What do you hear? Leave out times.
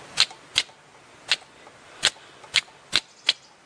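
Flint and steel.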